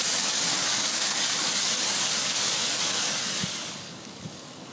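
Rustling and crinkling of a new Gin Safari tandem paraglider's ripstop nylon canopy as it is lifted and spread out, a steady hiss that dies away about four seconds in.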